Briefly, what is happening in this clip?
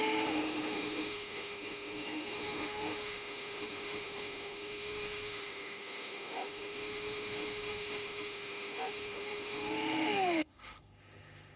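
A few light clicks and knocks.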